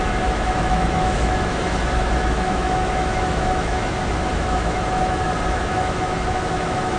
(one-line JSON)
{"title": "Kaunas, Kaunas, Lithuania - Train station waiting hall atmosphere", "date": "2021-02-26 19:00:00", "description": "Large reverberant waiting hall of Kaunas city train station. Recorded with ZOOM H5.", "latitude": "54.89", "longitude": "23.93", "altitude": "37", "timezone": "Europe/Vilnius"}